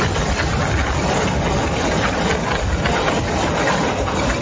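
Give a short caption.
Steady wind rush over a bike-mounted microphone with a low road rumble, from a Harley-Davidson LiveWire electric motorcycle cruising at about 50. There is no engine note.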